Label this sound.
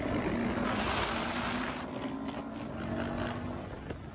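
dirt bike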